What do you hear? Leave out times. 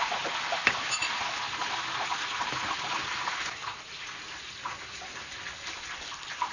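Beaten eggs sizzling in hot oil in a non-stick wok as they are stirred and scrambled with a spatula: a steady frying hiss with a few light spatula taps early on the pan.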